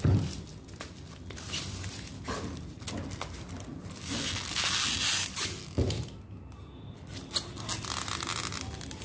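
Plastic wrap being torn and peeled off a foam tray of raw chicken legs, crinkling and rustling in irregular bursts, with a couple of dull bumps.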